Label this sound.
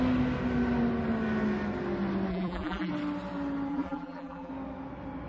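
race car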